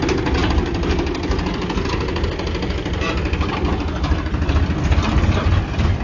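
Powertrac Euro 50 tractor's diesel engine running steadily with a low rumble while it pulls its trolley away.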